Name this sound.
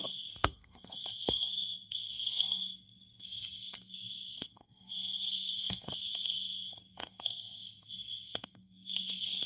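fire alarm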